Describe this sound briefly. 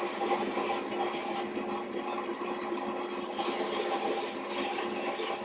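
Wood lathe running with a steady hum while a parting tool cuts into a spinning black walnut blank. The cut scrapes and hisses in repeated bursts as shavings come off.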